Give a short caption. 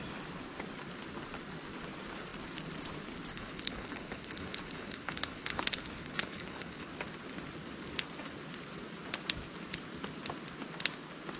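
Steady rain falling on a camping tarp.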